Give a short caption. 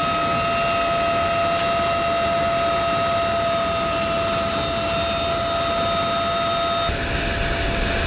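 UH-1Y Venom helicopter heard from inside its open cabin in flight: steady rotor and turbine noise with a high transmission whine.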